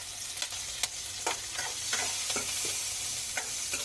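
Chopped green chillies and cumin seeds sizzling in hot ghee in a steel kadhai, with a steel spoon stirring and giving a few light clinks against the pan.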